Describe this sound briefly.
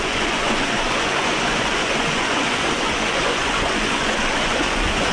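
Small forest stream spilling over a low rocky cascade: a steady rush of running water.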